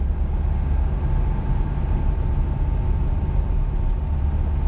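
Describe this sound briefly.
Inside the cabin of a 1998 VW Jetta TDI cruising at about 2,000 rpm: steady low engine and road rumble from its 1.9-litre four-cylinder turbodiesel.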